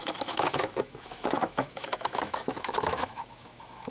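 Clear plastic blister packaging of a carded die-cast toy car crackling and clicking as it is handled, an irregular run of small clicks that dies away about three seconds in.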